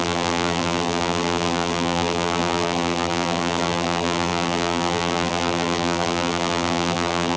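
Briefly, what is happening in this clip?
Massive waterfall at Iguazu Falls' Devil's Throat: a loud, steady, dense rush of falling water.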